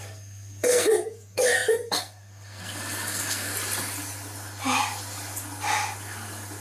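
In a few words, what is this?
cough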